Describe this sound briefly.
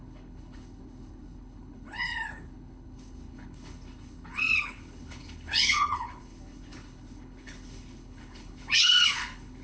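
A young kitten crying over and over while it is bathed.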